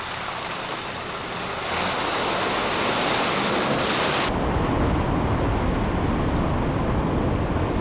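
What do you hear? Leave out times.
Nissan Navara four-wheel drive ploughing through a muddy water crossing: a continuous wash of churning, surging water over a deep rumble.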